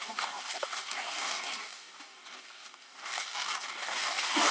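Shallow creek water splashing and sloshing around a man wading waist-deep and groping under a root-tangled bank. It is louder in the first second and a half, drops briefly, then builds again from about three seconds in to its loudest splash near the end.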